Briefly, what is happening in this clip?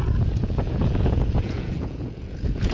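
Downhill mountain bike running fast over a dirt and gravel trail.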